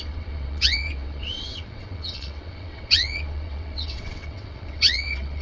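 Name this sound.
canary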